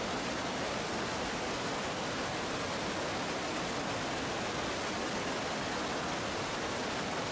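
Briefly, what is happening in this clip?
Rushing water of river cascades and waterfalls, a steady, even rush that changes level and tone abruptly a few times as the shots change.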